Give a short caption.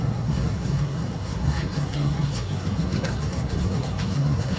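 Hands scrubbing shampoo lather into a wet cat's fur: soft rubbing and squelching with scattered small clicks, over a steady low hum.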